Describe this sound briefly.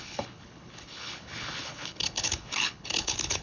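Metal blade shaving a dried cake of cleaning paste: runs of quick, crisp scraping strokes, with brief pauses between runs as chalky flakes break away.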